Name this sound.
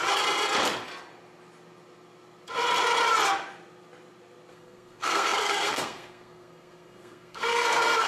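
electric winch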